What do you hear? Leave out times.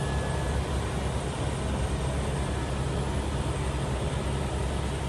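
Helicopter in flight, heard from inside the cabin: a loud, steady low rumble of rotor and engine with a thin high turbine whine over it.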